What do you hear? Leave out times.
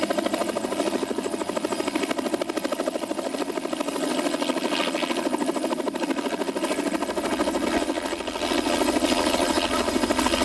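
Helicopter hovering low with its rotor beating rapidly and steadily.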